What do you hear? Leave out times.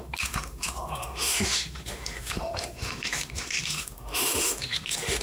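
A person chewing and biting food close to the microphone: continuous crunching and wet chewing clicks.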